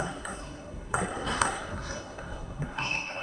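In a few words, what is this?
table tennis ball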